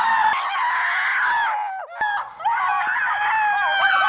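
Children screaming in two long, high-pitched shrieks, the second ending in a falling pitch near the end.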